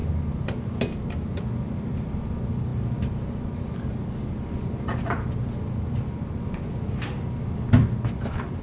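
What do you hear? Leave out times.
Scattered metal clinks and knocks of a hand tool on the rear shock's spring adjuster as the spring is set stiffer.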